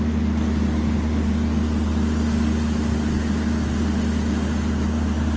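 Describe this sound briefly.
A machine running steadily with a loud, unchanging low hum.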